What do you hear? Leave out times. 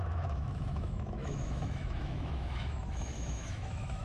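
Mirage volcano attraction erupting: a loud, deep, steady rumble under the rushing whoosh of its gas flames.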